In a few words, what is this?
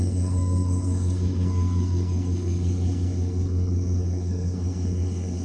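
truck engine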